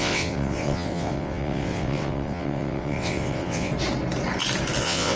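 A child biting and chewing a crisp wafer, with faint crunches: a few near the start and a cluster in the last second.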